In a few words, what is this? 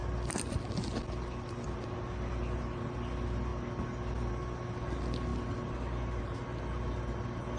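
man's yell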